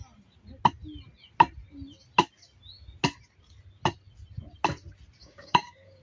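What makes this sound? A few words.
axe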